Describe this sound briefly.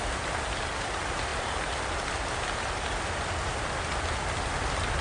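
Heavy rain falling steadily, a dubbed-in rain recording rather than live sound from the scene.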